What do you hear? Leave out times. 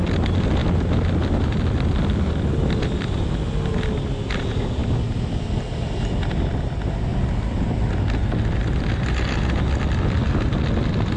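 Heavy wind rush on the microphone of a Kawasaki 1400 Concours motorcycle riding at steady road speed, with a low steady drone underneath.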